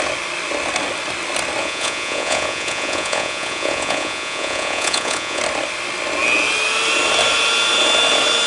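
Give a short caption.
Electric hand mixer running in a metal bowl, whipping heavy cream that is just beginning to form bubbles: a steady motor whir with scattered light ticks.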